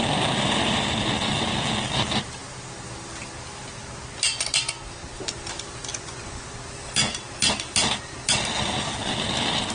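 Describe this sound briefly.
Old brass pressurised blowtorch being lit and adjusted.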